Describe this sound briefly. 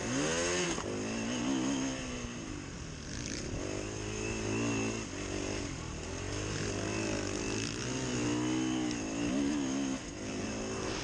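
KTM 350 EXC-F's single-cylinder four-stroke engine revving hard and dropping back over and over as the rider accelerates, shifts and brakes through the corners.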